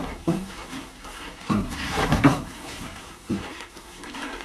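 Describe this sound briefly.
Two horses squabbling across a wooden stall partition.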